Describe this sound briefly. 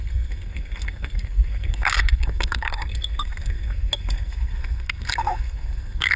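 Sea water sloshing and splashing around a GoPro as it bobs at the surface and dips under, with a steady low rumble of water on the camera housing.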